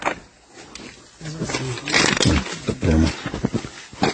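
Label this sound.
thump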